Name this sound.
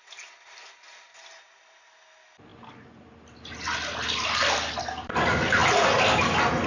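water splashing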